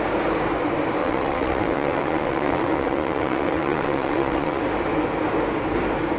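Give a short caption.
MTR Island Line M-Train running through a tunnel, heard from inside the carriage: a steady roar of wheels on rail with a steady hum under it, and a few short faint high wheel squeals now and then.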